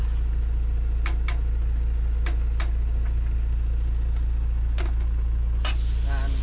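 A sailboat's inboard engine running steadily, heard inside the cabin as a continuous low drone. Over it come a few sharp metallic clinks of a spoon against a stainless saucepan and of pot lids on the galley stove.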